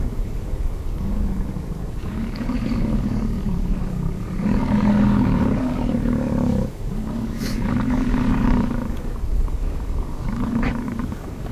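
American bison bulls bellowing: a series of long, low roars, each a second or two long, one after another with short gaps, typical of the summer rut.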